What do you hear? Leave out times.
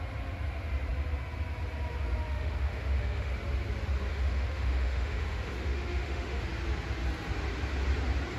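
Electric suburban train approaching along the tracks, its running noise growing slowly louder, over a steady low rumble.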